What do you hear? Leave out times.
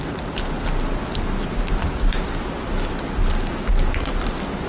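Silicone spatula stirring and mashing sweet potato purée with butter and milk in a glass bowl.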